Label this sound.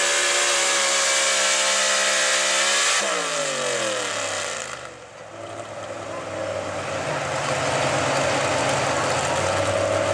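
truck engine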